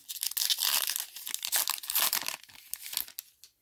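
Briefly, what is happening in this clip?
A 2023 Topps Heritage High Number baseball card pack being torn open by hand. A few light handling clicks come first.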